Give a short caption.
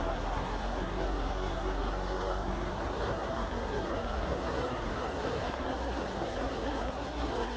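Steady rush of a fast mountain river over rapids, with a Volvo truck's diesel engine running low and even underneath.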